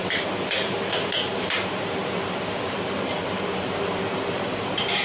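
Prawns, snow peas and mushrooms sizzling in a wok while a metal frying ladle scrapes and tosses them: several quick scrapes against the wok in the first two seconds, then steady sizzling, and another clatter of stirring near the end.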